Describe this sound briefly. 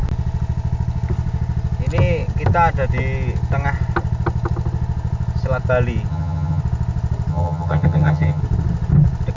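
Small generator engine on a fishing boat running steadily, a constant low hum.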